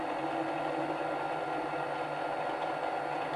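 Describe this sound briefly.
A click.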